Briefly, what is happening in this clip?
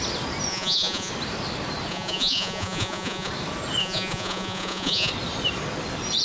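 Wild birds calling and chirping in short, high notes, scattered irregularly throughout.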